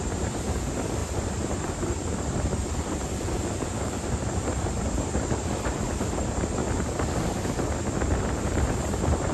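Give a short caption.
Wind buffeting the microphone aboard a moving ferry, over the steady rush of the ferry's engines and water.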